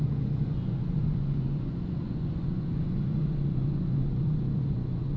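Steady low drone of a vehicle in motion: engine and road noise running evenly, without any change in pitch.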